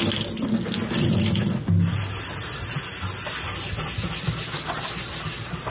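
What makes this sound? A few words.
table wiping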